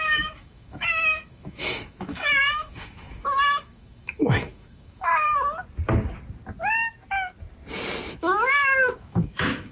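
Tabby cat meowing over and over, about ten short calls that bend up and down in pitch: a cat begging for food when a can is opened. A few sharp clicks fall between the meows, the loudest about nine and a half seconds in.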